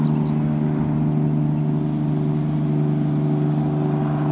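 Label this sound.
motor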